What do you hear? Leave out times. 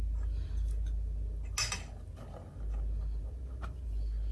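A few short knocks and clinks of a small ceramic bowl and a spoon against a stainless steel mixing bowl as gram flour is tipped in, over a low steady hum.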